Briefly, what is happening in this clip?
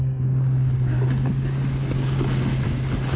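Wind rushing over the microphone and snow spraying and hissing under a sled towed at speed behind a snowmobile.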